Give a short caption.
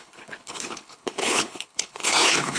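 Utility knife slicing through packing tape on a cardboard box: short scratchy drags and clicks.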